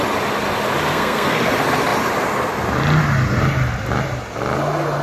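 Ford F-250 Super Duty pickup engine working to climb a slippery snowy hill. It runs under a dense rushing noise, and about three seconds in its pitch rises and falls as it revs up and down.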